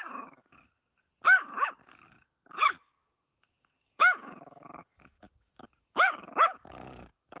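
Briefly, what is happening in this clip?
A dog barking.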